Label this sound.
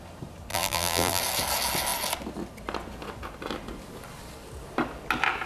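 power driver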